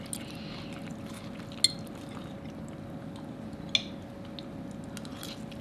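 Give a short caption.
A fork clinking against a ceramic plate while eating: a few faint taps.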